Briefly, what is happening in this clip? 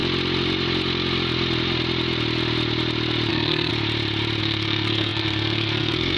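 Kawasaki Z1000's inline-four engine, breathing through a MASS carbon aftermarket exhaust, idling steadily while stationary. It is revved in two spells.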